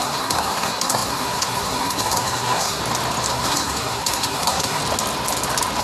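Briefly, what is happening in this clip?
Heavy downpour: a steady hiss of rain with many individual large drops clicking and pattering on nearby surfaces.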